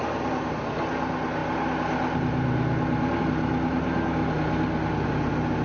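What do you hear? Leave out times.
Kato HD512E hydraulic excavator's diesel engine running steadily under working load, heard close up from the machine, as the boom and bucket dig and dump mud.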